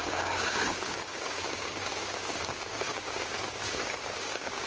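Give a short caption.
Steady pattering water noise, dense and even.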